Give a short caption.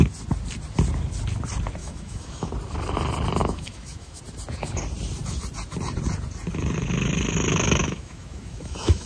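Domestic cat purring close to the microphone, in three swells that come and go with its breathing.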